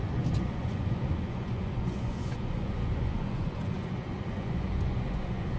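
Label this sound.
car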